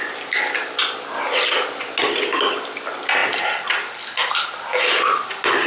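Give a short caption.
Soup being sipped and slurped from a wooden spoon, with the spoon knocking and scraping in an earthenware pot, and wet mouth sounds.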